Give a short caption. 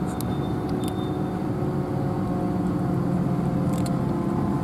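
A cat chewing dry kibble, giving a handful of short, sharp crunches scattered through, over a steady low rumble in the background.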